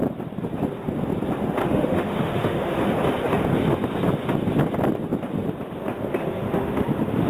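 Railway passenger coach running along the track, its wheels clattering over the rails under a steady rushing noise.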